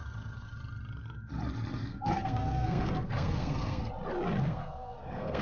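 Horror backsound: a low rumbling drone under a steady high tone, joined about a second in by a louder, rough growling effect that eases off again near the end.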